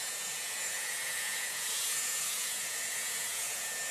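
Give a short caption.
Dyson Airwrap with its round brush attachment running on high speed: a steady rush of air with a faint high whine, and bristles rasping through the hair now and then.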